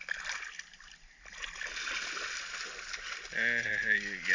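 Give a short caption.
Shallow water splashing and sloshing as a small bait net is worked through grassy water and muck.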